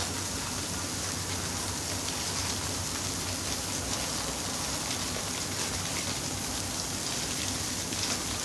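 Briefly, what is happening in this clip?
Chicken and vegetable curry simmering in a stainless steel wok.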